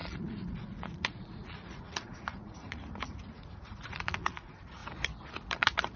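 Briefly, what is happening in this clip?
Thin black plastic plant pot crinkling and crackling as it is squeezed to free a tomato plant's rootball, with soil handled and pressed down by hand.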